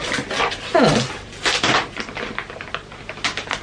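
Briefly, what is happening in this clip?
Cardboard box flaps and a clear plastic garment bag crinkling and rustling as a jacket is unpacked, in a run of short crackles and taps.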